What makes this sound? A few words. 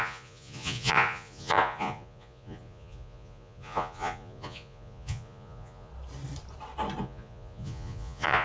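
knife chopping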